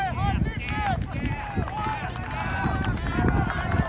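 Several people shouting and calling out across an ultimate frisbee field, their voices distant and overlapping with no words clear, over a low irregular rumble of wind on the microphone.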